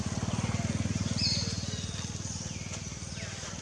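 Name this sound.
engine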